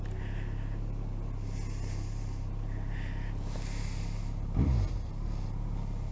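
Motorcycle engine running at a steady low speed as the bike pulls away and leans through a turn, with a short downward sweep in pitch about four and a half seconds in.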